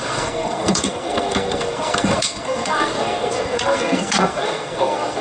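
Chopsticks clicking against bowls and dishes during a meal: several sharp clicks, over background voices.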